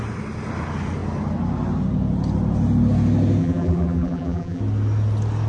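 Vehicle engine running as a steady low hum. It grows louder through the middle and steps up in pitch near the end.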